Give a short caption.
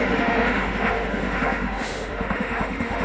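Military helicopter flying overhead: a steady, loud rotor and engine noise.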